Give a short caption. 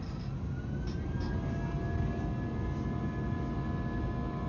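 IAE V2500 turbofan engines of an Airbus A320 spooling up for takeoff, heard inside the cabin.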